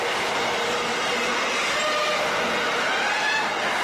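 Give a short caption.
Container wagons of a long freight train rolling past close by: a steady, loud rumble of wheels on rail, with wavering squeals from the wheels that come and go.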